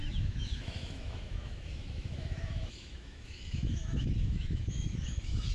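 Birds chirping and calling, with many short high chirps throughout and one lower wavering call about two and a half seconds in, over a steady low rumble.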